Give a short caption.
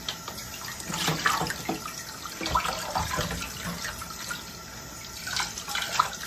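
Water running from a kitchen tap into a sink in uneven spells, louder and quieter by turns, with a few sharp knocks.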